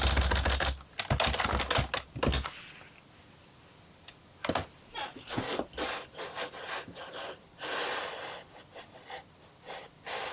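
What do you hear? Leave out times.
Typing on a computer keyboard.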